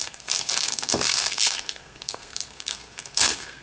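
Clear plastic crinkling and crackling as a trading card is worked out of its plastic holder: irregular crackles through the first two seconds, then quieter, with one sharp crackle about three and a half seconds in.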